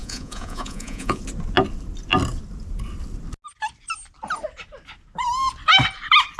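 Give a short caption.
A few sharp knocks.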